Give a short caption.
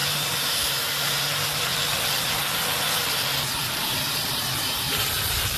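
Electric angle grinder with a sanding disc running against a rough wooden plank: a loud, steady grinding hiss with a low motor hum beneath.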